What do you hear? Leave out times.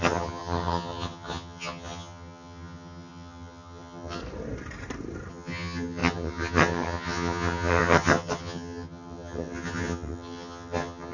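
Skateboards rolling on concrete, with sharp clacks of boards popping and landing and several longer grinding scrapes of decks boardsliding along a concrete curb and a rail.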